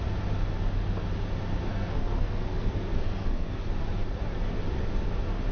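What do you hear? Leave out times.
A New Flyer Invero city bus heard from inside while cruising at highway speed: a steady low engine and drivetrain drone under constant road and tyre noise.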